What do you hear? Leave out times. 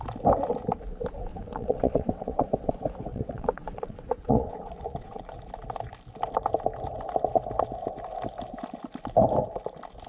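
Muffled underwater sound of water moving and bubbling while snorkeling, with many scattered sharp clicks and crackles.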